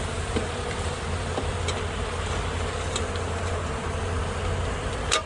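Honeybees buzzing steadily at the hive, with one sharp click near the end.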